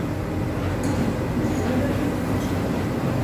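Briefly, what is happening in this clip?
Automatic carpet washing machine running.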